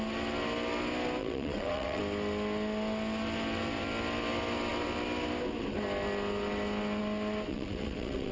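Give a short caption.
Racing car's engine heard from inside the cockpit, running hard at speed. Its pitch climbs under throttle and drops sharply several times as the car shifts and slows into corners.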